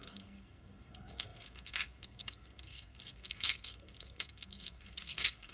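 Bimetallic £2 coins clinking against each other as they are handled and passed one at a time from hand to hand: a run of small clicks with a few sharper clinks, about one and a half, three and five seconds in.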